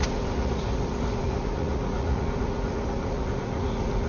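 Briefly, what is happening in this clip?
Footsteps and handheld-camera handling noise while walking a forest footpath: an irregular low rumble.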